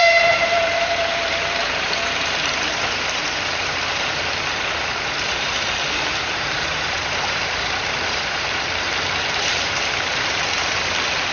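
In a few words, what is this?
steam engine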